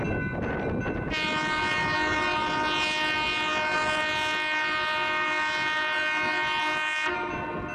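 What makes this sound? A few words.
train horn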